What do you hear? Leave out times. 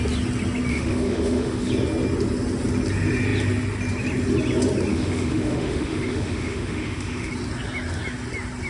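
A singing bowl's ring slowly fading, under outdoor background of a low rumble and birds chirping.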